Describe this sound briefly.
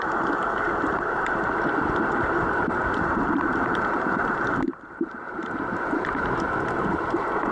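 Underwater sound picked up by a camera in its waterproof housing.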